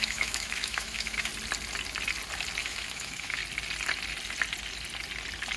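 Skewered beef seekh kebabs shallow-frying in hot oil in a frying pan: a steady sizzle with many small crackling pops.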